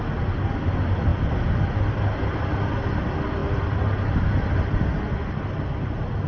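Steady low rumble of road traffic and outdoor city noise, with no distinct single event.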